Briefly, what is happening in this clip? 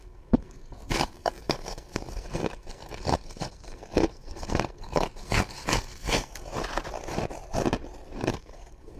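Shaved ice being chewed: a dense, unbroken run of crisp, irregular crunches.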